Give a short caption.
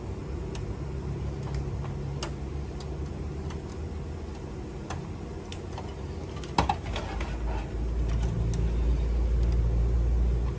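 Hands working on the plastic parts of a Canon inkjet printer as it is put back together: scattered clicks, taps and rattles over a steady low rumble.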